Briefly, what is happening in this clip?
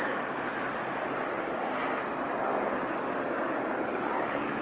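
Steady drone of a helicopter flying at a distance, with a low hum that fades in and out.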